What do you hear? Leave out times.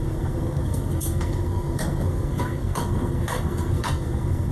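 Irregular light clicks and taps of a screwdriver and small screws on the printer frame as the motor-mount screws are fastened, about eight in all.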